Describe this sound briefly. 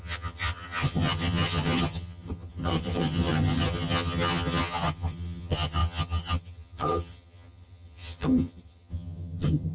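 A hatchet blade worked against a log post: scattered light clicks and scrapes.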